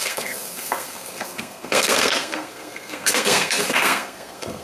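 Brown paper bag being handled and crinkled: one short crinkle about two seconds in, then a few smaller rustles and crackles.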